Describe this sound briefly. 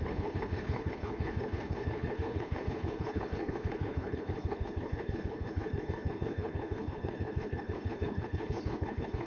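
Royal Enfield Bullet's single-cylinder engine idling.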